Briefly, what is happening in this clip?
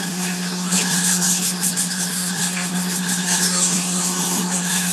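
Corded electric die grinder running at speed and grinding heavy steel plate around a hole, its high whine wavering up and down as it is pressed into the metal, over a steady low hum. It is cleaning the steel back ready for welding.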